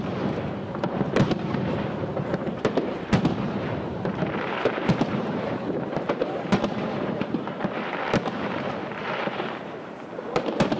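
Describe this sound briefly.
Fireworks display: aerial shells bursting in quick succession, a steady run of sharp bangs over a continuous rumble.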